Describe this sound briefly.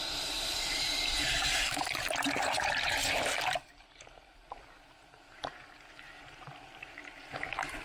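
Ocean surf water rushing and splashing at a camera held in a waterproof case at water level.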